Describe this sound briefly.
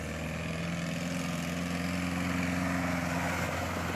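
Willys jeep engine held at high revs while the jeep drifts in circles on loose dirt.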